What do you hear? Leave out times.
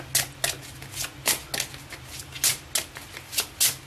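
A tarot deck being shuffled by hand.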